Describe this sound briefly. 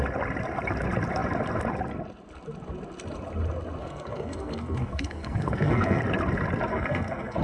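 Muffled underwater water noise.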